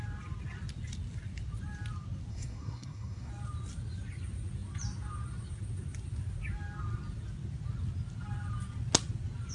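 A steady low rumble with short chirping animal calls repeating about once a second, and one sharp click near the end.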